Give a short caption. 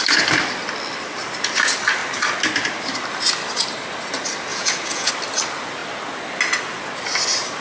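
Hand tools and small hard parts being handled during a repair: scattered clicks, taps and short scrapes.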